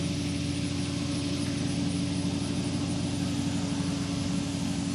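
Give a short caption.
Four-wheel-drive farm tractor's engine running steadily under load, growing gradually fainter as it drives away.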